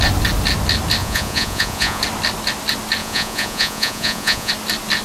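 Clock ticking faintly with quick, even ticks.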